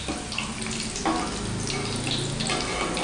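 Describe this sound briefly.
Egg-dipped fish cutlets deep-frying in hot oil in an aluminium kadai: a steady sizzle full of small crackles, with occasional clicks and scrapes of a perforated steel spoon moving them in the pan.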